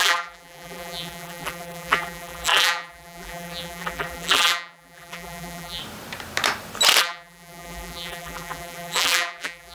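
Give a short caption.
A series of sharp clicks and knocks as metal parts are handled on a workbench.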